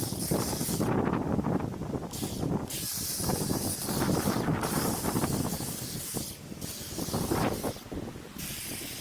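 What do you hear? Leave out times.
Power lawn equipment working through overgrown grass: a continuous noisy hiss with many short crackles.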